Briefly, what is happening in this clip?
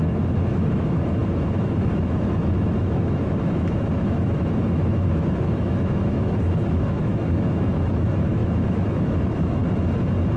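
Steady in-flight cabin noise of an Embraer 175, heard inside the cabin by the wing: the drone of its GE CF34 turbofan engines and rushing air, with a thin steady whine over it.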